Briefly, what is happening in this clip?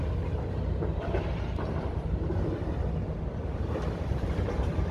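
Demolition excavators, a high-reach machine and Hitachi excavators, tearing down a concrete office block: diesel engines running steadily under irregular crunching and clanking of concrete and metal being broken.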